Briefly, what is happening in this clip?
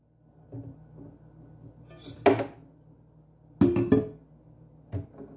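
Metal pots and a stainless bowl being washed by hand with a sponge.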